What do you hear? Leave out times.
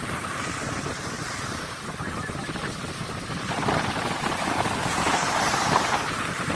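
Small surf washing up the sand, with wind buffeting the microphone.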